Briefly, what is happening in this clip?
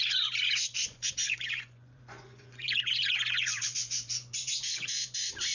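Several male budgerigars warbling and chattering, a dense high-pitched run of rapid chirps and clicks that carries on almost without a break, with only a few short pauses.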